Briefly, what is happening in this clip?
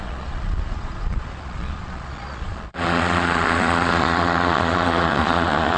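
Military vehicle engines running steadily, in three sections separated by abrupt cuts.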